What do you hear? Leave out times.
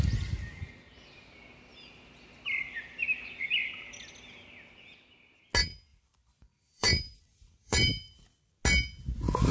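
Steel cleaver smashing ginger on a wooden chopping board.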